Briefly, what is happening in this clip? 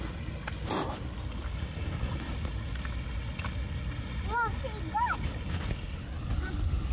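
Shallow park stream running steadily, with water bubbling up from a small jet in the streambed.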